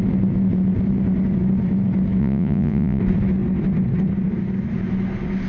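Low, continuous rumble of a dynamite-imploded high-rise hotel tower coming down, with a few faint cracks from the charges. It eases off near the end as the tower settles into its dust cloud.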